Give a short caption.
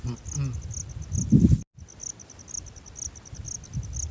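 Crickets chirping in a steady, evenly pulsed high trill throughout.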